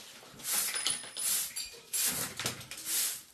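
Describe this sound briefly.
Straw hand broom sweeping a bare concrete floor.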